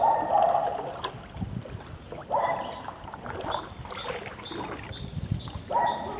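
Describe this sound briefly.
Touring canoe paddle strokes in floodwater.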